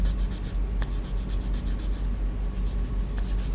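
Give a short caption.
Coloured pencil scratching faintly on paper in quick back-and-forth shading strokes.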